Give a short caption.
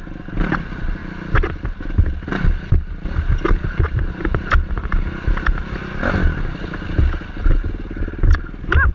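Dirt bike engine running as the bike rides over a rough rocky trail, with frequent sharp knocks and clatter from the rocks.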